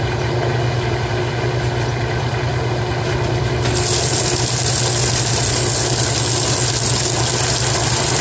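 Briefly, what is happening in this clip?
Electrolux Top8 top-load washing machine in its spin cycle, the motor and basket spinning with a steady low hum.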